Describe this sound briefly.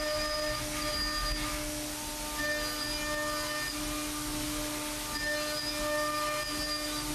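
DMG MORI DMU 50 mill's spindle at 15,000 RPM driving a Kennametal HARVI III end mill through 1018 steel at 1,000 inches per minute: a steady whine of several tones over a loud hiss, with chips spraying off the cut.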